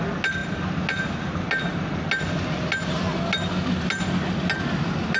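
Railway warning bell striking at an even beat, about one and a half strikes a second, each strike ringing briefly. A steady low hum runs underneath.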